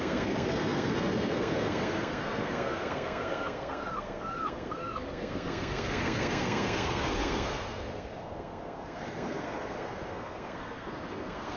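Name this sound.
sea waves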